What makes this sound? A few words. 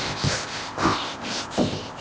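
cloth wiping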